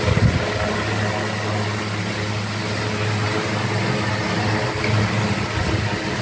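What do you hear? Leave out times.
Several electric fans running together: a steady motor hum under the rush of air from the spinning blades.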